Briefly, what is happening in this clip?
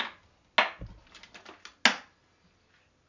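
Irregular sharp knocks and clatters in a small room, about a dozen spread unevenly.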